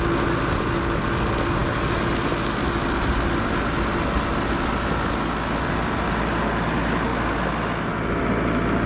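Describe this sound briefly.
Kubota MX5400 tractor's diesel engine running steadily while it carries a loaded bucket of rock.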